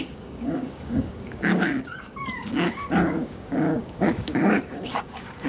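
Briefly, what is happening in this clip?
Young Coton de Tulear puppies play-fighting.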